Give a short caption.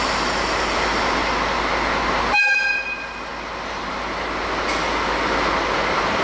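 DD16 diesel-hydraulic locomotive idling at a standstill, with a steady engine sound.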